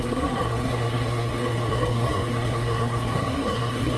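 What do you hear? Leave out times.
A double worm gear drive turning among the running machinery of a hydroelectric power plant: a loud, steady hum with a steady higher whine above it.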